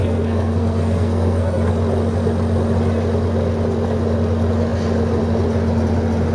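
Engine of a small open-air ride-on passenger train running steadily under way, a constant low hum with rumbling over it, heard from a seat in one of the cars.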